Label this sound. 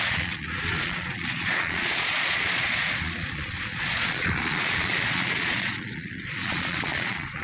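dry stalks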